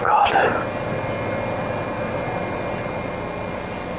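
A man's short breathy vocal sound, two quick whispered breaths in the first second, then quiet room tone.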